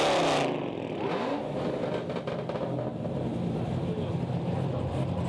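A car's engine revved hard for about a second, the loudest part, then falls back to a steady low rumbling idle, with one more short rise in pitch a moment later.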